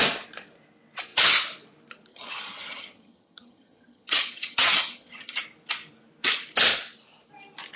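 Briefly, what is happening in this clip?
Handboard (a small skateboard worked with the hands) clacking on a bench obstacle during tricks.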